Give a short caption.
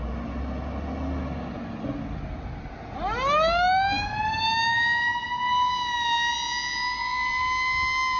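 Fire truck siren on a 1998 American LaFrance ladder truck.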